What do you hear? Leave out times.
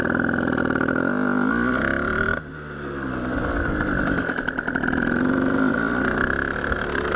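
Sherco 50cc two-stroke motorcycle engine revving as the bike rides off, its pitch climbing and falling again and again, with a few brief cuts where the throttle closes.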